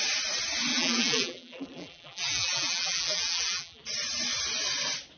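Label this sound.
spray can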